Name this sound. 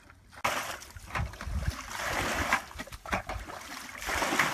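water pouring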